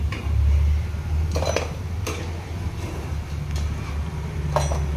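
Perforated stainless-steel slotted spoon clinking and scraping against a steel kadai as frying onion pakodas are turned and lifted out of the oil: several sharp clinks, with a steady low hum underneath.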